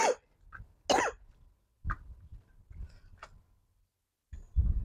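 Two short, sharp coughs about a second apart, followed by a couple of light clicks and a low thud from handling the car's door.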